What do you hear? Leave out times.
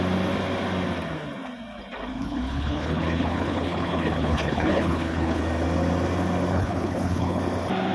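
Caterpillar D6R XL crawler bulldozer's diesel engine running under load while pushing brush and felled trees.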